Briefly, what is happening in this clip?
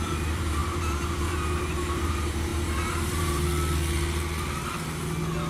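CAT 305.5E2 mini excavator's diesel engine running steadily while the machine digs and swings a bucket of dirt.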